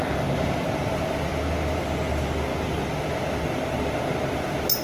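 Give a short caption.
Cabin noise inside a moving Mercedes-Benz O500U city bus with a Marcopolo Torino body.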